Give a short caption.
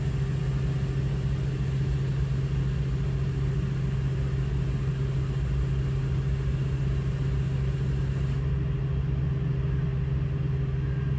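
Heavy diesel truck engine running steadily.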